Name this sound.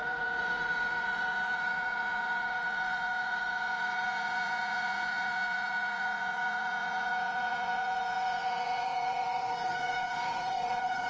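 train horn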